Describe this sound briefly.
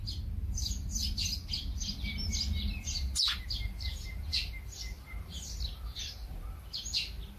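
Small wild songbirds chirping, many short high chirps scattered on and off.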